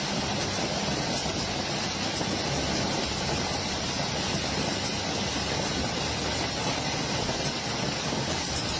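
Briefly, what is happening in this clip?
Hailstorm: hailstones and heavy rain pelting down in a dense, steady hiss.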